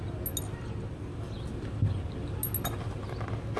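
Light, high glass clinks, a few at a time, from a glass bottle being handled while flower stems are set into it, with one dull knock a little past one and a half seconds in.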